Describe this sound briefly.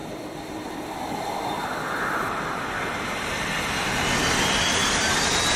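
Aircraft engine sound approaching: a rumbling noise that swells steadily louder.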